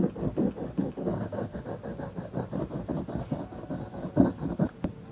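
A stick of abrasive polishing compound is scrubbed quickly back and forth across a wooden sharpening board for a French edger, a dry rasping rub several strokes a second. This charges the board with abrasive before the blade is sharpened. The rubbing stops shortly before the end, and a single click follows.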